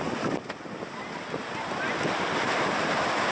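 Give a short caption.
Ocean surf washing against the shore, with wind buffeting the microphone.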